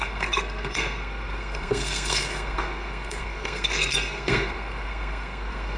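Steel parts of a homemade welded tool clinking and knocking as a threaded rod, nuts and steel plates are handled and set down on a wooden table. There is a short scrape about two seconds in, and the loudest knock comes about four seconds in.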